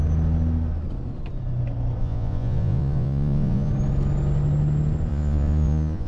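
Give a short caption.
Peterbilt 379's diesel engine running while the truck drives, heard from inside the cab, its note changing a few times.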